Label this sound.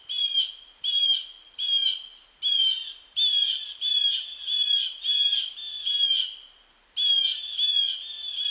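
blue jay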